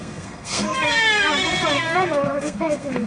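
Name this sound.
human voice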